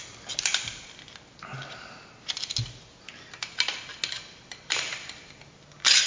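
Scattered small clicks, taps and scrapes of hard plastic and metal as the barrel of a USFA Zip .22 pistol is worked loose inside its frame, pushed with a pencil and pried with a folding knife. The loudest click comes near the end.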